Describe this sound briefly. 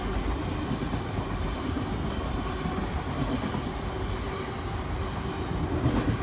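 GBRf freight train, a locomotive hauling 22 covered hopper wagons, passing through a station at speed.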